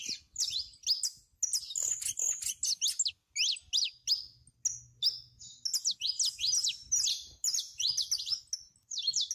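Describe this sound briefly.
A flock of saffron finches chirping continuously, a rapid overlapping stream of short, high-pitched chirps and twittering notes.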